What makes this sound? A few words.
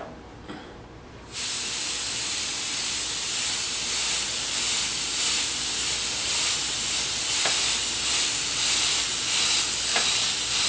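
airbrush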